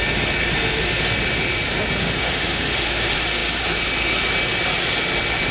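F-104 Starfighter's General Electric J79 turbojet running at taxi power: a steady jet roar with a high whine held on one pitch.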